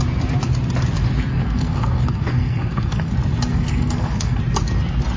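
Small plastic wheels of a toddler's ride-on bike rolling slowly over rough pavement: a steady low rumble with scattered light clicks.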